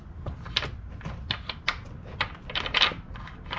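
Irregular light clicks and taps, with a denser cluster about three seconds in, as the oil filler cap is twisted off the valve cover of a Nissan SR20DE engine.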